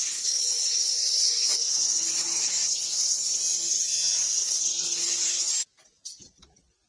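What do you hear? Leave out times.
A steady hiss that starts and stops abruptly.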